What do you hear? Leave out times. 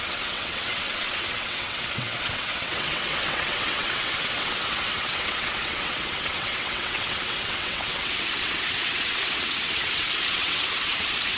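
Hot oil sizzling as flour-coated chicken pieces deep-fry in a large wok: a dense, steady hiss that changes abruptly at several cuts.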